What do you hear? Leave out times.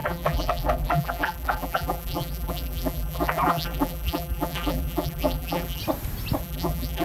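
A brood of newly hatched bantam chicks peeping continuously in quick, high, short notes.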